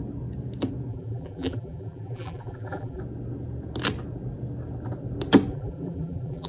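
A handful of short, sharp clicks and taps as small pieces of a screen protector kit are handled and peeled on a wooden table, the loudest about four and five and a half seconds in, over a steady low hum.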